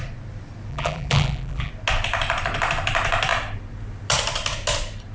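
Computer keyboard typing: quick runs of key clicks with short pauses between, as a word is typed and text is deleted and retyped. A low steady hum lies underneath.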